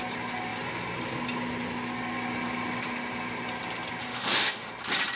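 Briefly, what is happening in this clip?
Industrial electric motor driving a hull conveyor, running with a steady machine hum.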